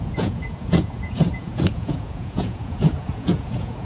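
Wooden nunchaku being swung hard through the air: a series of short, faint whooshes at about two a second.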